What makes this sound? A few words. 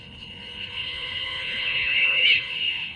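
wailing cry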